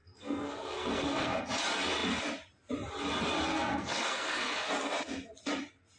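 Homemade double-blade wooden hand plane pushed along a board, its blades shaving the wood in strokes. There are two long strokes of about two to three seconds each, with short strokes at the start and near the end.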